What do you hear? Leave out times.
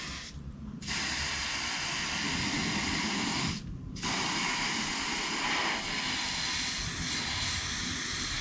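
Aerosol insecticide spray can hissing in long bursts.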